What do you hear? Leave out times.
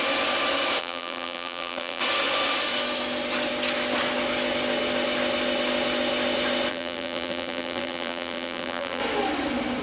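Saw unit of a PRINZ PC120 automatic package cross-cutting line sawing through a stacked package of lumber, a loud steady machine noise with a steady whine.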